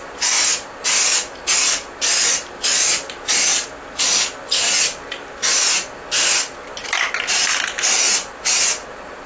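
Aerosol spray paint can sprayed in about fifteen short bursts, each under half a second, about two a second, stopping shortly before the end. A sharp click, the loudest single sound, comes about six and a half seconds in.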